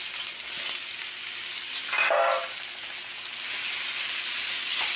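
Steamed amla segments sizzling in hot mustard oil in a frying pan as they are tipped in and stirred with a spatula, the sizzle slowly growing louder. A short metallic clank about two seconds in is the loudest sound.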